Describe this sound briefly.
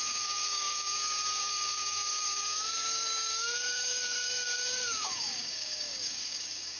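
Small electric motor of a model locomotive running on a bench power supply after a couple of brief clicks.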